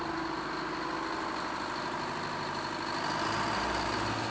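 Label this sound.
diesel engine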